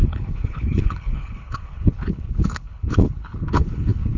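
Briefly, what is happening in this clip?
A man biting and chewing pieces of a broken brown glass bottle, a dense, irregular run of sharp crunches and cracks close to the microphone.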